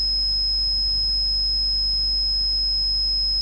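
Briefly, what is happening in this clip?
Steady high-pitched sine tone of about 5 kHz from a computer sound-card signal generator, holding one pitch without a break.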